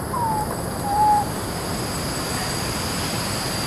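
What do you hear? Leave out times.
Infant macaque giving three short, soft coo calls.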